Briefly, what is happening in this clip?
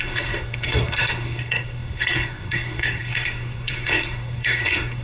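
Small metal clicks and clinks of brass pipe fittings being unscrewed and handled by hand on the steel lid of a paint pressure tank.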